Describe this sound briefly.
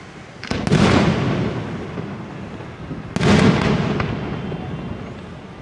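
Aerial firework shells bursting one after another, each a sharp bang with a long echoing rumble.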